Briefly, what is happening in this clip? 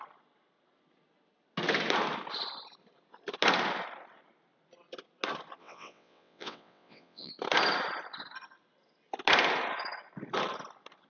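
Squash rally on a glass court.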